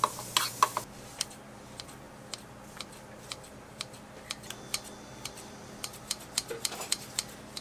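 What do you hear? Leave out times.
Metal icing spatula and utensils clinking and scraping as cream cheese frosting is scooped and spread on a layer cake.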